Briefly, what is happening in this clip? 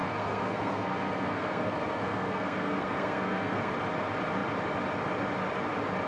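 Axelson metal lathe running in reverse, its headstock gear train giving a steady whir with several held tones. Run in reverse, the gears throw extra oil up to the gears at the back of the headstock.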